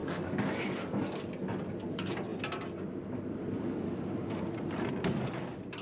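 Scattered sharp clicks and clatters of a tie-down strap and scrap metal being handled on a small utility trailer, over a steady low rumble.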